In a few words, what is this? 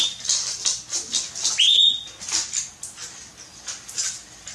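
canary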